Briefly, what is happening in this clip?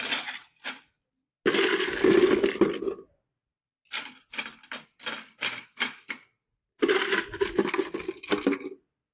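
Ice cubes being scooped with a metal ice scoop and tipped into a glass: repeated bursts of clattering ice.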